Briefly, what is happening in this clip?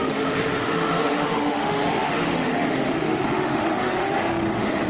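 A field of RaceSaver sprint cars with 305 cubic-inch V8 engines racing at full throttle, several loud engines running together, their overlapping notes rising and falling as the pack goes round the track.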